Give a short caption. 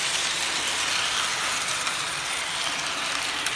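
Märklin H0 model train, a BR E18 electric locomotive hauling express coaches, running past on the track: a steady rolling hiss of wheels on rails that grows a little louder as the train passes close.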